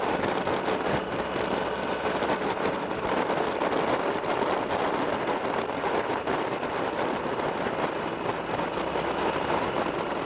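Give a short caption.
Wind rushing and buffeting over a motorcycle-mounted camera's microphone at road speed.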